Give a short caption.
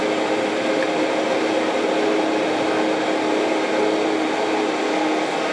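Countertop blender blending a quart of liquid mixture. After two clicks.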